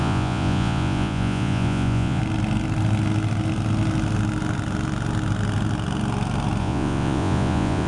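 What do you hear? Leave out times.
A riding lawn tractor and the small petrol engines of the pull-behind mowers it tows, running together at a steady speed while cutting grass.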